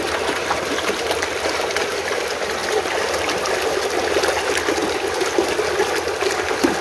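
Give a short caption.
Steady rushing background noise, like running water.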